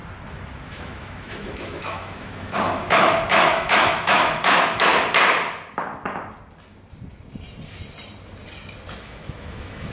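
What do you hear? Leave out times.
Hammer nailing timber battens of a wooden shuttering (formwork) frame.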